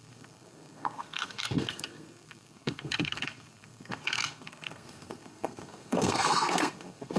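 Scattered plastic and metal clicks and clacks from a SimpliSafe smart deadbolt being handled and turned, fitted with a 3D-printed ABS replacement part. A denser rattle lasting under a second comes near the end.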